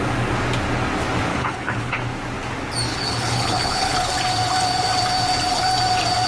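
Tap water running into a stainless-steel sink and bowl as hands rinse pieces of raw fish, starting about three seconds in, with a steady high tone in the flow. Before it come a few light clicks, and a low hum runs underneath.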